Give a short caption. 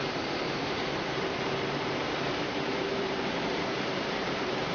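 French fries production line machinery running: a steady mechanical noise from motors and conveyors, with a faint hum that comes and goes.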